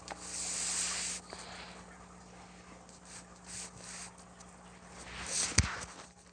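A phone camera on a carpet being bumped and jostled, with a loud thump about five and a half seconds in, and scattered light clicks and rustles before it. About half a second in there is a second-long rush of noise.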